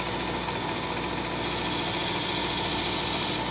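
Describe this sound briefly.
Work Sharp Ken Onion Elite belt sharpener running steadily with a fine belt at low speed, while a carving knife blade is drawn across the belt in passes, the grinding hiss rising and falling with each pass.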